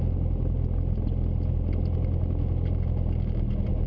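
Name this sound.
airplane engine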